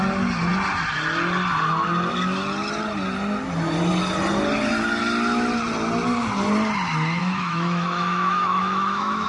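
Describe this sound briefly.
BMW M5 drifting: the engine revs rise and fall over and over while the rear tyres squeal without a break.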